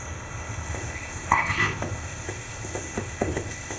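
Wooden spatula stirring chopped tomato and onion in a nonstick kadai, the vegetables frying with a light sizzle. The stirring comes as short scraping strokes in an uneven rhythm, with one sharp clink about one and a half seconds in.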